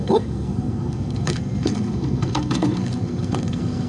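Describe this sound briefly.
A hooked fish splashing at the water's surface beside a wooden boat.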